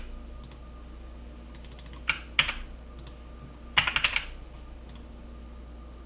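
Computer keyboard keys clicking a few quick presses at a time, about five times, as copy-and-paste shortcuts are keyed.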